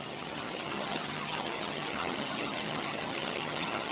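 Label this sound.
river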